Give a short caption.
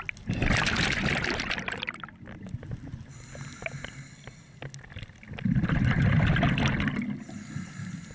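A scuba diver's regulator breathing underwater.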